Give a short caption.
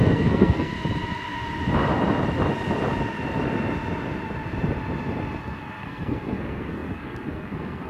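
ÖBB Vectron electric locomotive hauling an empty autorack train as it approaches: a steady two-tone electric whine that sinks slightly in pitch, over a low rumble that swells several times.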